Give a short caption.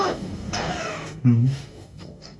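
A British longhair cat meowing repeatedly, about five short meows, some sliding down in pitch.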